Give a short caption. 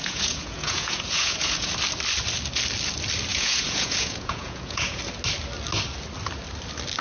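Dry broom straw crackling and rustling as a bundle is handled and bound onto a wooden broom stick, with many sharp clicks and snaps and stretches of denser rustling.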